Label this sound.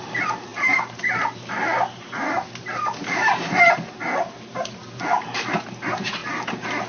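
puppy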